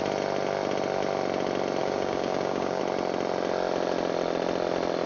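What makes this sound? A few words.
chainsaw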